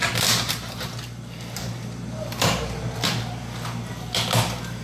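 Kitchen knife cutting raw chicken and knocking on a wooden cutting board: irregular sharp knocks, a quick cluster in the first second and a few more spread out after.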